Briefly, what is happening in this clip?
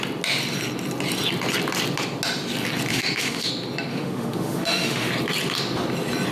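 Metal spoon stirring and scraping around a ceramic bowl, with a constant run of quick clinks against its sides, as powdered peanut butter is mixed with water into a runny paste.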